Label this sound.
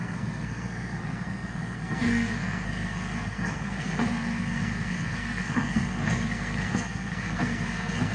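excavator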